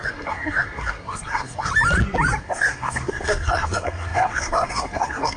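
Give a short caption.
Two-week-old Saint Bernard puppies whimpering and squealing.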